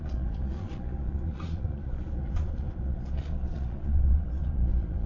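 Steady low rumble inside a passenger train carriage as the train moves slowly along the track, with scattered light clicks and knocks and a heavier thump about four seconds in.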